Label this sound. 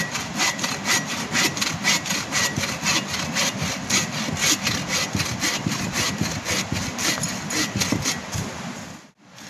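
saw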